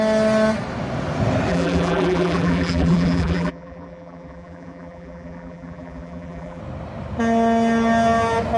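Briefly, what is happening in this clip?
Trucks sounding their horns as they pass.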